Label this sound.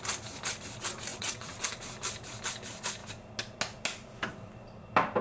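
sesame grinder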